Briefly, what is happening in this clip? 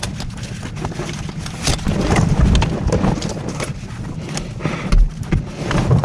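Irregular clicks, taps and rustles of paper, pen and clipboard being handled in a Cessna 172 cockpit, with keys jingling.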